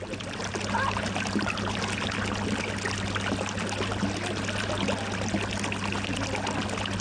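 Water pouring from a pipe outlet into a koi pond, splashing steadily on the surface; it grows louder about half a second in.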